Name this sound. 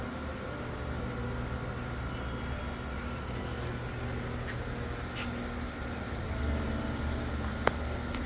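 hum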